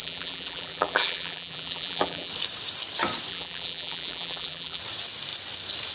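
Thick fish masala sizzling steadily in a pot on the stove, with a few light knocks as fried anchovies are scooped out of it.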